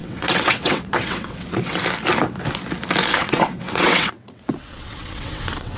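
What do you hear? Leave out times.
Slime being squeezed and kneaded by hand, giving quick sticky pops and crackles as it is pressed and pulled.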